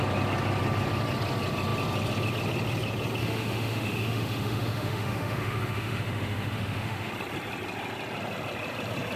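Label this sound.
truck engine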